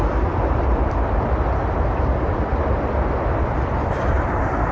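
Steady outdoor background noise: a low rumble under an even hiss, with no distinct events.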